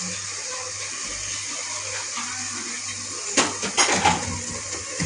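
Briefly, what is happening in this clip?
Wooden spoon stirring in an aluminium pot of spinach, scraping and knocking against the pot: a few single clicks early.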